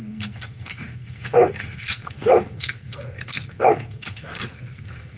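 A dog gives three short barks, the loudest sounds here, about a second apart. Sharp clicks and light rattles come from leash clips and the chain-link fence gate as the dog is leashed through the fence.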